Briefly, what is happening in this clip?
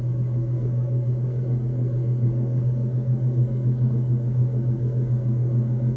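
2000 Ford Mustang's 3.8-litre V6 through a Mac dual exhaust conversion with the secondary cats replaced by straight pipe and shorty headers. The revs fall away.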